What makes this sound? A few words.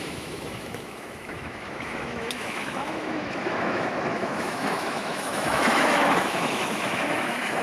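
ocean waves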